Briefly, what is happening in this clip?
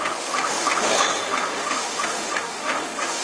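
PSL2080 ultrasonic label cutting machine running, cutting and folding label tape with a steady, fast, even clicking. Short high-pitched tones come in now and then over the clicking.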